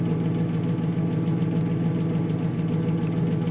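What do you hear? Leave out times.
2002 Pontiac Trans Am's LS1 V8 idling steadily through Flowmaster mufflers, warming up after a cold start.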